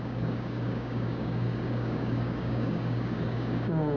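Steady low hum under an even hiss: the constant background noise of the recording.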